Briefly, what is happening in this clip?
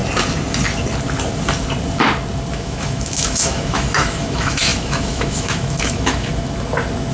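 Wooden chopsticks clicking and scraping against ceramic plates and bowls, with wet chewing sounds of someone eating. A faint steady hum runs underneath.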